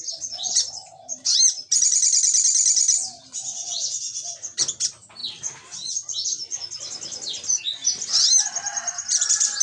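Male olive-backed sunbird (sogok ontong) singing: high thin chirps and twitters, broken twice by a loud, rapid, rattling trill lasting about a second, once about one and a half seconds in and again near the end.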